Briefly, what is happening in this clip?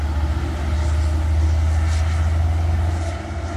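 Two KiwiRail DL class diesel-electric locomotives passing while hauling a train of loaded milk tanker wagons and container wagons.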